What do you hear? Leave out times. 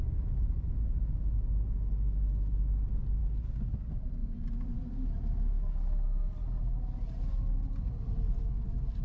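Steady low rumble of a car driving slowly on a rough lane, heard from inside the cabin: engine and tyre noise.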